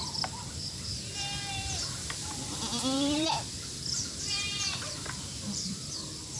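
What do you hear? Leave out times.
Goats bleating several times, spaced out, one call gliding in pitch.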